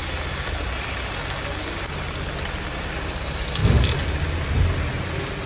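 Pan of brinjal and potato gravy sizzling steadily as a thick coconut-onion paste is poured into it from a steel bowl, with a short louder knock about three and a half seconds in.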